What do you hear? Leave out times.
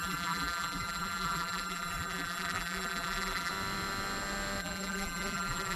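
A model aircraft's motor and propeller, heard through its onboard camera: a steady, many-toned whine over a rush of wind, its pitch wavering a little as it flies.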